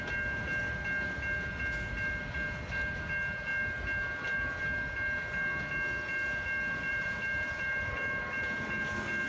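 Freight train of covered hopper cars rolling past, a steady low rumble. Over it rings a steady high-pitched tone of several pitches, and lower tones join in near the end.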